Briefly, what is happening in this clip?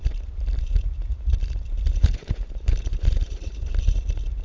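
Wind buffeting the microphone of a moving bicycle, with the low rumble of tyres on pavement and irregular rattling knocks from the bike going over bumps and cracks.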